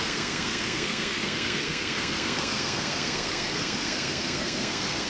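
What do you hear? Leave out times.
Small waterfall splashing steadily into a pool, thin streams of water falling from a mossy rock overhang.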